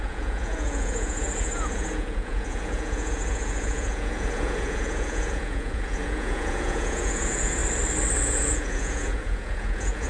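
Loaded light truck's engine running at low speed as the truck crawls through deep mud, a steady low drone. A high, thin buzz sounds over it, cutting in and out several times.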